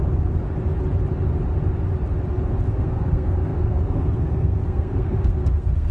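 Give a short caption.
Tyre and road noise inside a Tesla's cabin at about 29 mph: a steady low rumble with a faint steady hum, and no engine sound.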